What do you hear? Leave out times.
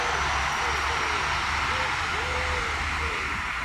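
An aircraft passing overhead.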